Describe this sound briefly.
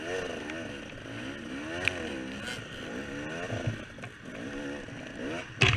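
KTM 300 two-stroke dirt bike engine revving up and down as the throttle is worked over rough trail, with scraping and clatter. Several sharp knocks cut through.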